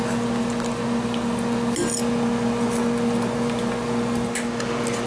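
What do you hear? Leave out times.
A steady hum in a quiet kitchen.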